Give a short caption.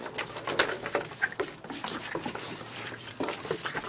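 A French bulldog playing excitedly with a Greenies dental chew: many quick, irregular clicks and taps.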